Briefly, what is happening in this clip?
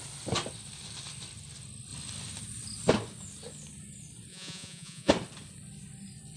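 A steady high-pitched insect drone, broken by a handful of sharp knocks and taps of handling work.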